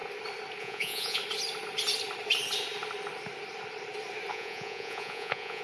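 A run of short, high chirps and squeaks between about one and three seconds in, over a steady background drone.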